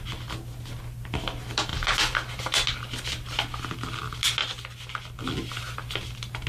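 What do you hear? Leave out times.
A sheet of paper being folded and creased by hand into a paper airplane's wing: scattered sharp crinkles and rustles as it is flipped, folded and pressed flat, over a faint steady low hum.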